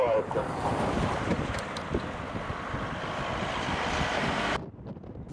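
Steady rush of outdoor wind buffeting the microphone over road traffic noise, with voices briefly at the start; it drops off about four and a half seconds in.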